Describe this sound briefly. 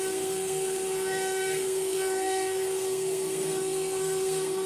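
CNC router spindle running at a steady high-pitched whine while its bit carves into a wooden board, with a hiss of cutting underneath.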